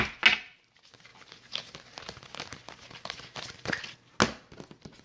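Crinkling handling noise with many small scattered clicks, and one sharper click about four seconds in.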